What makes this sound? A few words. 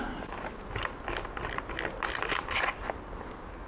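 servo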